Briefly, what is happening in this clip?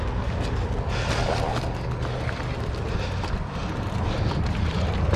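Steady low rumble of wind on the camera microphone.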